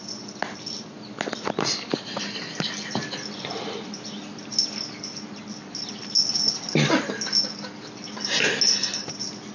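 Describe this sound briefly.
The metal tag on a kitten's new collar jingling faintly in short spells as she runs and pounces, with a few light clicks and knocks of her movements.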